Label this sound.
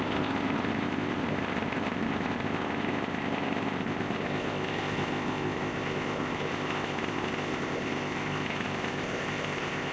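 aircraft engine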